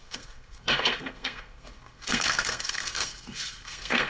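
A deck of tarot cards being shuffled by hand: quick runs of card edges flicking and slapping together, in bursts about a second in, midway, and near the end.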